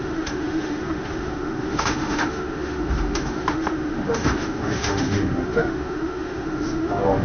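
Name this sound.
handling noise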